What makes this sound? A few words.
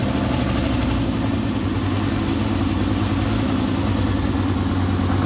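diesel engine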